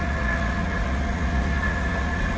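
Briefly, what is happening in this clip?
Compact tractor engine running steadily, with a steady whine over the low rumble.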